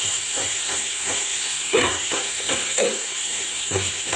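Grated carrot sizzling in a nonstick frying pan as it is stirred with a wooden spatula, with irregular scrapes of the spatula across the pan. The carrot is being sautéed until its raw smell goes.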